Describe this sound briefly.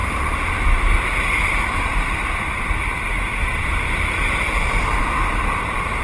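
Steady wind and rolling road noise on a bicycle-borne camera's microphone while riding along a city street.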